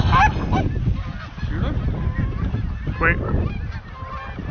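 Canada geese honking in scattered short calls, with strong wind rumbling on the microphone.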